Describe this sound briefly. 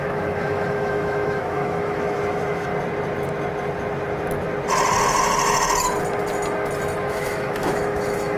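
Scattered light clicks and taps of bearings being pressed into hard skateboard wheels.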